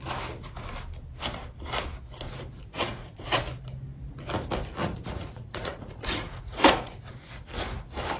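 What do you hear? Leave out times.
Plastic cake knife scraping around the inside walls of a metal loaf pan to free a baked banana bread: a run of faint, irregular scratches.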